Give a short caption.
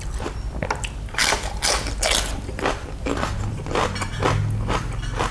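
Close-up chewing and crunching as a person eats mouthfuls of boiled pork intestines with raw cabbage and lettuce leaves.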